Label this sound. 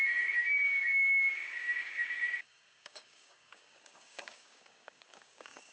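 whistle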